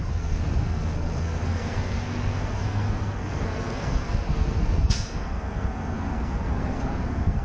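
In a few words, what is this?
traffic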